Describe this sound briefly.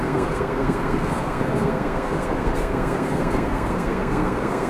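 Marker pen writing on a whiteboard: a run of short scratchy strokes as words are written out by hand, over a steady room hiss.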